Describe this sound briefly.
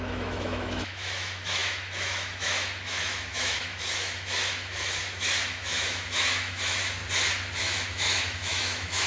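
DE10 diesel locomotive idling with a steady hum.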